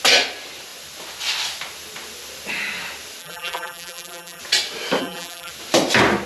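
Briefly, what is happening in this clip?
Steel shovel working foundry molding sand: clanks of the blade against metal and scraping scoops, with sand tipped into a molding flask. There are five or six sharp clanks.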